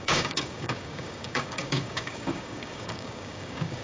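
Plastic snap-fit clips of an Acer Aspire V5 laptop's top cover popping loose as it is pried off the chassis with a screwdriver. A sharp click comes about a quarter second in, the loudest, followed by several lighter clicks and taps over the next two seconds.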